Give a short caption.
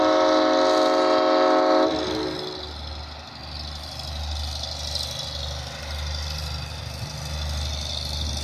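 Air horn of a GE 80-ton diesel switcher, sounding a steady chord of several tones.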